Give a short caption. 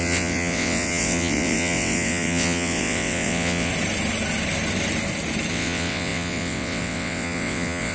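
Engine of a small outrigger fishing boat running at sea, its pitch rising and falling again and again as it rides the waves, over a steady hiss of wind and water.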